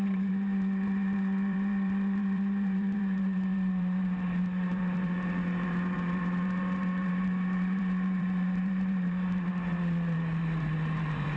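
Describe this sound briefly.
Motorcycle engine running at road speed, its note falling steadily as the bike slows from fast cruising.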